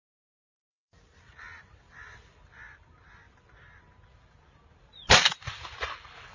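A bird calls about five times at an even pace, then a single loud shotgun shot is fired at birds in flight about four and a half seconds in, followed by a smaller sharp report.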